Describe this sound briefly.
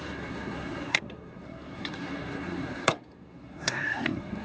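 Tractor engine idling steadily, with a few sharp knocks and bouts of scraping as soil caked on the plough's moldboard is knocked off.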